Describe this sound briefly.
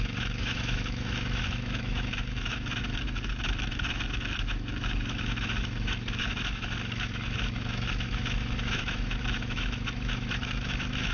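Cruiser motorcycle engine running steadily at highway cruising speed, under a constant rush of wind noise.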